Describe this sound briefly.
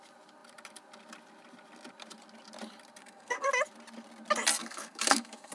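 Clicks, taps and knocks of a hard plastic RC crawler body shell being handled and fitted with small parts, with a few short warbling chirps among them.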